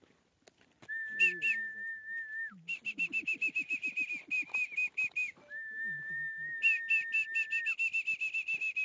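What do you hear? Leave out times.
A person whistling over and over: long level notes alternating with higher, fast-warbling trills, with a few short pauses.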